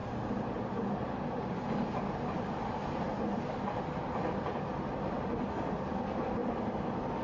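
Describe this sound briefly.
Running sound inside a JR 209 series 2200 subseries motor car: steady wheel and rail noise with some clickety-clack.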